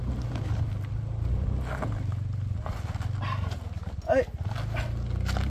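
Small underbone motorcycle engine idling steadily, with a few short voices nearby and one brief, loud call about two-thirds of the way through.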